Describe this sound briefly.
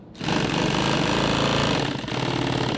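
Industrial sewing machine stitching through camouflage fabric.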